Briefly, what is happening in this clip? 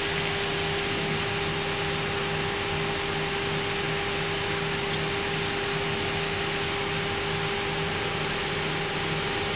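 Steady hum and hiss of an Airbus A320 cockpit on the ground with the engines at idle, carrying a constant mid-pitched tone with a fainter one an octave above it.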